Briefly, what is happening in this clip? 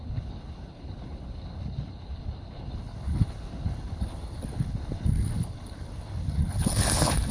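Small Class 1 firework fountain hissing faintly as it sprays sparks.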